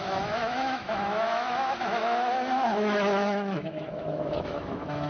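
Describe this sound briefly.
Rally car engines at full throttle as the cars race past one after another, pitch climbing and dropping with each gear change.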